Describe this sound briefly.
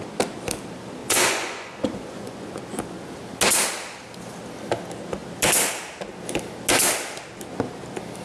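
Pneumatic stapler driving staples through a plywood beadboard panel into a pine frame.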